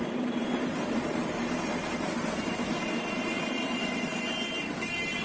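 A vehicle's engine and road noise heard while riding on a busy city road, a loud steady rush with a low hum; a few high thin tones come in about halfway through.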